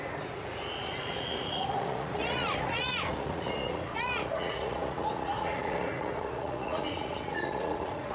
Itsara nuphap, Khwaeng Chakkrawat, Khet Samphanthawong, Krung Thep Maha Nakhon, Thailand - Bangkok Chinatown chinese opera on the street
on the street, people around, a market stand - chinese opera cd being sold